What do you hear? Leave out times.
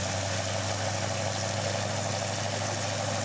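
Piston aero engine running steadily at idle.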